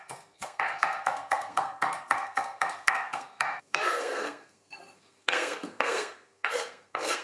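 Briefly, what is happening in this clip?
Chef's knife rapidly chopping fresh parsley and dill on a bamboo cutting board.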